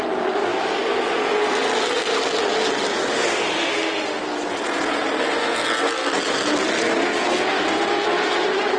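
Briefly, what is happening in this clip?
Several late model stock car V8 engines racing around a short oval track, their pitch rising and falling over and over as the cars lift into the turns and accelerate down the straights. The sound stays at a steady loudness throughout.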